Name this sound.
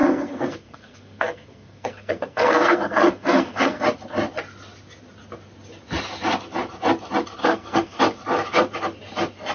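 paint scraper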